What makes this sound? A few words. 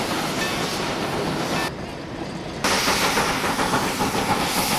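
steam locomotive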